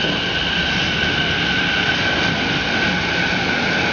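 JR Chuo Line Rapid E233 series electric train moving past the platform: a steady low rumble with a steady high whine over it.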